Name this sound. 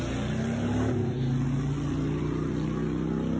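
car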